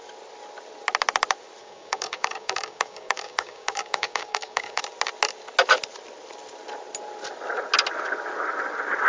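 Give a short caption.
Metal hammer blows on the top of a steel ground rod being driven into the ground: two fast runs of sharp strikes.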